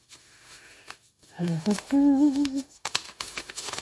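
A woman hums a short, wavering phrase of about a second midway through, without words. Around it come light paper rustling and small clicks from handling a small paper envelope and note on a table.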